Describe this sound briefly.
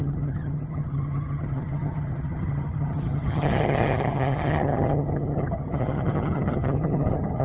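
Airflow of a paraglider in flight buffeting the camera's microphone.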